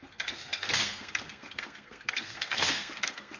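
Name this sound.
stationary engine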